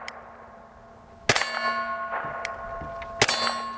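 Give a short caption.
About five spaced shots from a suppressed Taurus TX22 .22 LR pistol, each a sharp crack.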